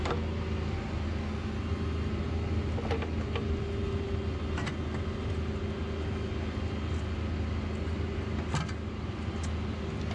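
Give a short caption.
Cat 304 mini excavator's diesel engine running steadily under digging load, its hum swelling and easing as the hydraulics work the boom and bucket. Scattered sharp clicks and knocks come from the bucket working the soil.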